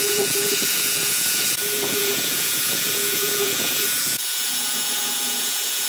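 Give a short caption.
Angle grinder fitted with a sanding drum, sanding the curved notches in a pine board: a steady high motor whine over a hiss.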